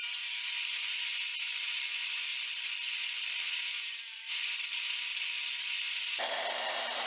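Bench grinder with a wire brush wheel running, scrubbing rust off a steel table-leg foot pad held against it. A steady hiss of the wire wheel over the motor's hum, changing abruptly a couple of times.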